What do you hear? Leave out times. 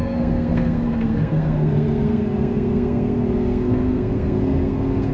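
Cabin sound of a Solaris Urbino 12 CNG city bus on the move.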